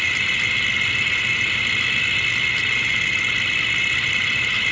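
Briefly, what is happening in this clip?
Film projector running: a steady mechanical whirr and clatter with no change in pace or level.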